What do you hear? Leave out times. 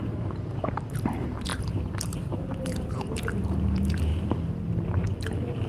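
Close-miked mouth sounds of eating ice cream falooda off a spoon.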